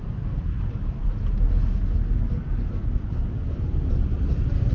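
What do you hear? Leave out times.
Street ambience.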